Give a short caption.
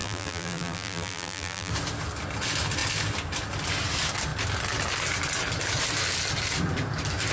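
Foil seasoning sachet crinkling and rustling in the hands as it is opened and emptied into a pot, with irregular crackles throughout.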